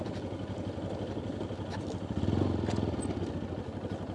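Motorcycle engine running while riding, with an even pulsing note that swells louder for about a second midway.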